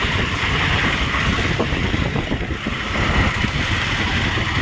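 Steady road-vehicle noise as a coach bus drives past close alongside on a wet road, engine and tyres running with a constant low rumble.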